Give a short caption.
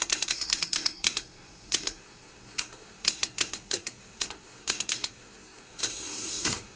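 Underwood long-bed manual typewriter being typed on rapidly: a dense run of keystroke clacks, freshly cleaned and oiled and working smoothly.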